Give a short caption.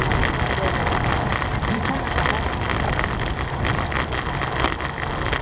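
Wind rushing over the microphone of a camera riding on a racing bicycle at speed, with a steady low road and tyre rumble.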